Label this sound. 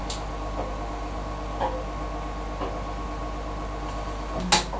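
washing machine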